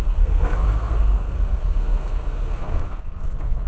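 Cockpit noise of a PiperSport light aircraft landing on a grass strip: a steady low rumble of the Rotax 912 engine and propeller at low power with rushing airflow as the wheels touch down and roll on the grass. The higher hiss drops away about three seconds in.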